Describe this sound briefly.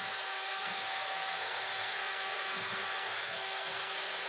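Bosch 1617 router, used as a CNC spindle at about 25,000 RPM, running with a steady high whine while its quarter-inch two-flute carbide upcut bit mills RenShape tooling board.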